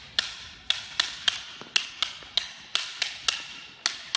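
Hard escrima sticks clacking together as two people trade double-stick strikes in a partner drill, a steady run of sharp clacks about three a second, each with a brief ringing note.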